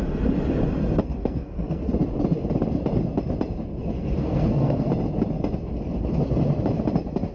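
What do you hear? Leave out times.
Vintage New York City subway train, the Train of Many Metals, passing close by.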